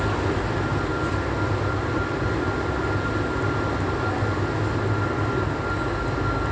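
Panasonic F-EY1511 ceiling fan running at a steady speed: a low motor hum under a rush of moving air, with a thin steady high tone above it.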